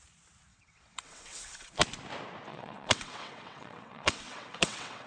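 Shotgun shots: five sharp reports starting about one and a half seconds in, roughly a second apart, the first the loudest, with a rustling hiss between them.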